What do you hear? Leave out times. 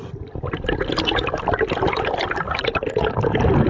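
Scuba diver's exhaled breath bubbling and gurgling out of the regulator close to the microphone.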